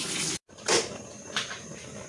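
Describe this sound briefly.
Cooking sounds from short spliced clips of a metal pot of tteokbokki rice cakes: water and sauce bubbling, with a spoon clinking and scraping against the pot.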